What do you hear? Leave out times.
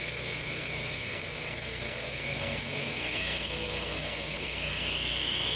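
Masonry saw cutting concrete block.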